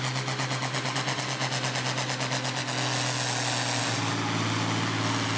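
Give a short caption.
Farm tractor diesel engines at full throttle, pulling a weight-transfer sled.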